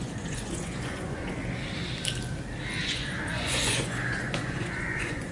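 Eating by hand: fingers gathering fried rice on a steel plate and wet chewing and mouth sounds, with scattered small clicks and one sharp click near the end.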